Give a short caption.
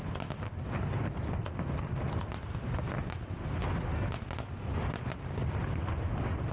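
Fireworks display: many aerial shells bursting in quick succession, a rapid run of bangs and crackles over a continuous low rumble.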